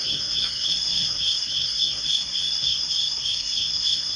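Crickets chirping: a steady high trill with a second, slightly lower chirp pulsing evenly about three to four times a second.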